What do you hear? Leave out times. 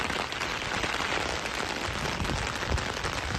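Muddy floodwater rushing in a torrent.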